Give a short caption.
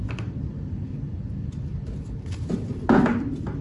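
A deck of tarot cards being shuffled and handled by hand, with crisp card rustles and slaps.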